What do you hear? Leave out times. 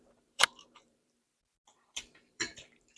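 Close-miked eating sounds from a mukbang of spicy noodles.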